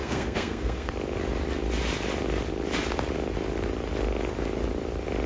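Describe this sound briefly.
Kitten purring steadily.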